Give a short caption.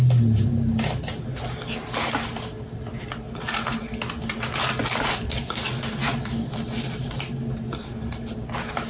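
Plastic cards and a small card case being handled: scattered light clicks, taps and rustles as the cards are taken out and slid into the case.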